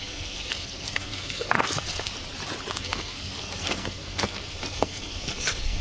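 Footsteps on loose river stones and rocks clacking together as a man picks his way across a stony bed and gathers stones: irregular sharp knocks and clicks over a steady background hiss.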